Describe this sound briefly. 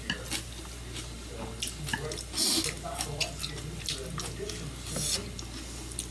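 A person chewing a mouthful of rice noodles, fried tofu and raw vegetables.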